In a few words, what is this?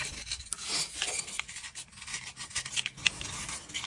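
sanding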